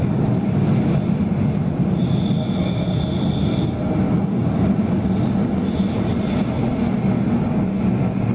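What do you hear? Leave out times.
London Underground S Stock train heard from inside the carriage, running through a tunnel: a loud, steady rumble of wheels and running gear.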